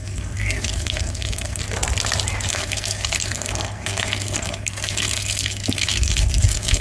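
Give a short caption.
Scattered dry crackling and rustling of garden plants as flowers and stems are handled and brushed.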